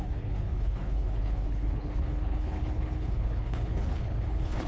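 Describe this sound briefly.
Volvo B7TL double-decker bus's diesel engine heard from the driver's cab, idling with a deep steady rumble.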